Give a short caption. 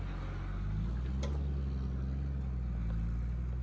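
An 80 Series Toyota LandCruiser's engine working under load as the four-wheel drive crawls up a steep, rutted dirt track. The revs rise and fall, with scattered clicks and clatter from stones and the vehicle.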